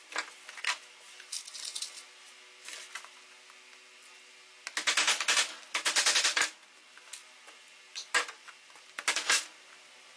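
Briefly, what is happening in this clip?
Small hammer driving small nails through the edge of a PVC pipe into wooden dividers, in four bursts of rapid taps with scattered single strikes between.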